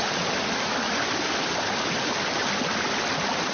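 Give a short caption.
Shallow woodland creek running over rocks: a steady rush of moving water.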